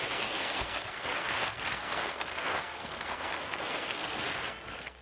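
Plastic bags rustling and crinkling close up as they are handled and pulled about, stopping near the end.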